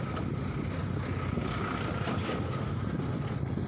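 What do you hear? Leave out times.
Motorbike engine running at a steady cruising speed, heard from on the bike, with wind rushing over the microphone. A constant low hum with a faint steady whine above it.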